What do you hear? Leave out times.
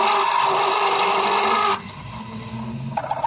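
Twist drill in a benchtop mill-drill cutting into a metal block held in a vise, a rough, grating cutting noise over the running spindle.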